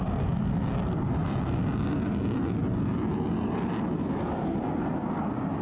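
F-35C Lightning II jet's single Pratt & Whitney F135 afterburning turbofan running loud and steady as the jet banks through a hard turn.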